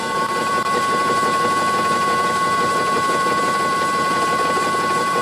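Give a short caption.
Allen-Bradley variable frequency drive whining with several steady high tones as it runs the lathe motor, over the running noise of an 80 mm indexable face mill cutting hard scrap steel.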